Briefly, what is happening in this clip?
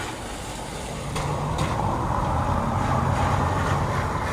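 A car driving past on a wet street, its tyres hissing through the water over steady rain.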